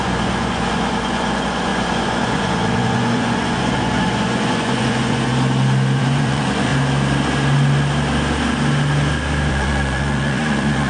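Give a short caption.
Class 221 Super Voyager diesel-electric multiple unit pulling away.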